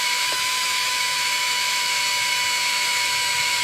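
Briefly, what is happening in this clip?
Cordless drill running at a steady high whine as it bores through a UHMW plastic plow cutting edge.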